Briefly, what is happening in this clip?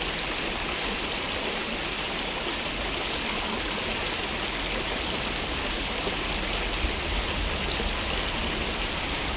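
Steady rush of flowing stream water, with a low rumble underneath that swells a little at times.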